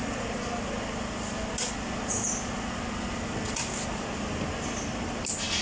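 Screwdriver backing screws out of a washing machine's plastic drain panel: three faint, short clicks a couple of seconds apart, over a steady low hum.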